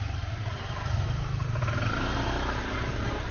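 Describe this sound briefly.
Street traffic.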